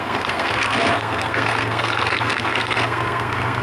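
A small plastic bag of seals crinkling and crackling as it is handled and turned over in the hands, with a steady low hum underneath.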